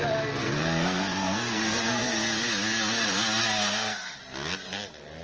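Off-road motocross bike engine revving hard under load, its pitch rising and wavering as the rider works the throttle, then falling away about four seconds in before picking up again near the end.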